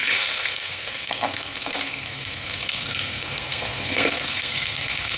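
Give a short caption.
Hot oil sizzling in a metal pot as chopped ginger, chillies, shallots and curry leaves fry, with sharp pops and crackles throughout.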